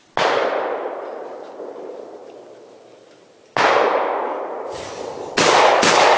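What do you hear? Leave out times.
Four shotgun shots at clay targets.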